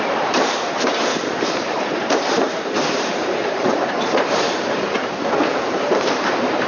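Cable-hauled car of the Katoomba Scenic Railway rolling steeply downhill: a steady rumble of the wheels on the rails, with irregular sharp clacks coming roughly once or twice a second.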